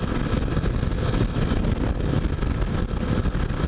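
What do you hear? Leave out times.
Yamaha XTZ 250 Ténéré's air-cooled single-cylinder engine running steadily at highway cruising speed, heard through heavy wind rush on the bike-mounted camera microphone.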